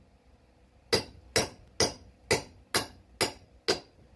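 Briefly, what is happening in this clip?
Claw hammer striking the cut edge of a subfloor: a few blows.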